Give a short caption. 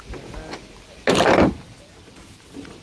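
Small clicks and taps of a tool and fingers working around the edge of a Ford F-150's plastic tail light housing.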